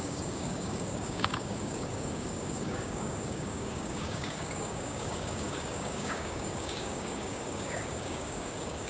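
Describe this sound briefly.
Steady, high-pitched insect chorus over a faint outdoor background.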